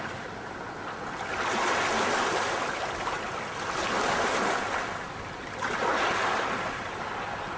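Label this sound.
ocean waves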